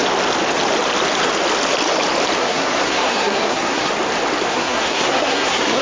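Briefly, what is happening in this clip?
Fast river current rushing steadily through a shallow, turbulent riffle.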